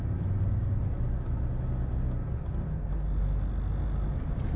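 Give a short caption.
Volvo FH truck cruising on a highway, heard inside the cab: a steady low rumble of engine and road noise, with a higher hiss that comes and goes.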